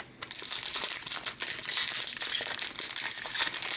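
Crinkling of a 2014-15 Upper Deck Series 1 hockey card pack wrapper as it is handled, a dense, continuous crackle starting just after the beginning.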